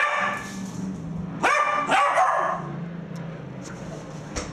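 Four-month-old Irish Terrier puppy barking: a sharp bark at the start, then two more close together around two seconds in.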